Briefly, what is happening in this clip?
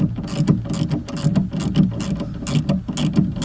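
Ratcheting combination wrench clicking as it turns the nut on top of a rear shock absorber. A few separate clicks come first.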